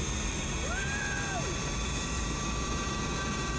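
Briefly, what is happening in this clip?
Zipline trolley pulleys running fast along a steel cable, with a steady whine over a rush of wind noise from the ride.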